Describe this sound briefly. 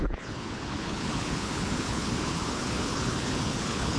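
Steady rushing of river water pouring over a concrete weir into churning white water.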